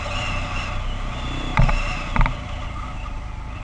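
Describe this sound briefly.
Motorcycle engine running and rising and falling with speed in traffic, heard with wind and road rumble through a handlebar-mounted action camera. A few sharp knocks from bumps.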